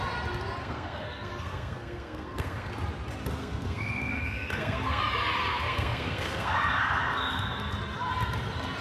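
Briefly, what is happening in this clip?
Balls bouncing on the hard wooden floor of a large sports hall, a few sharp thuds, amid echoing shouted calls from players and people in the hall.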